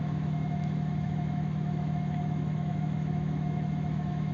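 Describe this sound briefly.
A large engine running steadily, a constant low hum with a thin steady whine above it.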